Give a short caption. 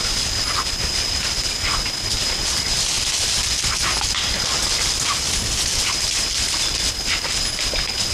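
Night-time forest sound picked up by a trail camera: a steady high-pitched whine runs throughout.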